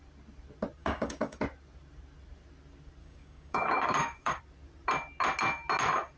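Kitchen utensils and the plastic parts of a mini food chopper clinking and clattering. There is a quick run of clicks about a second in, then two longer spells of clatter from about four seconds on.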